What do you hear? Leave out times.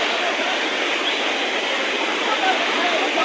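Steady rush of a mountain stream pouring over rocks close by, with a crowd's voices talking faintly over it.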